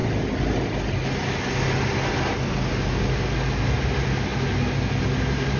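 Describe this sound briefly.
Steady low hum of an idling motor vehicle engine, with street noise around it.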